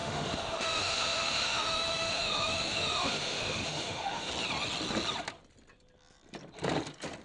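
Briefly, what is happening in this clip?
A 1/10 scale RC rock crawler's electric motor and geartrain whine steadily under load as its tyres spin on loose dirt.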